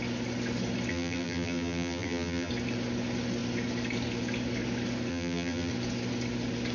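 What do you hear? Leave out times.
Aquarium pump running: a steady electric hum under constant trickling, bubbling water.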